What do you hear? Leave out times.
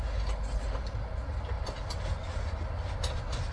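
Low steady rumble with scattered light clicks and taps.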